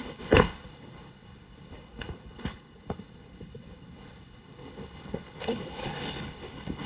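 Marker writing being wiped off a whiteboard: a sharp knock about half a second in, a few light taps, then a soft, even rubbing over the last couple of seconds.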